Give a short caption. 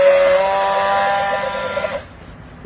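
Battery-powered handheld strapping tool tensioning and sealing a plastic strap around a compressed clothing bale. Two short motor whirs come first.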